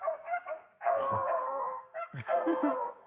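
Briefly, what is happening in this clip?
A pack of beagles baying while running a rabbit.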